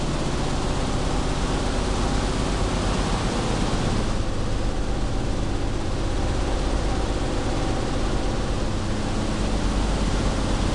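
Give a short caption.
Sunflower seed cleaning and dehulling machinery running: a loud, steady industrial din from vibrating screen decks with seed flowing across them.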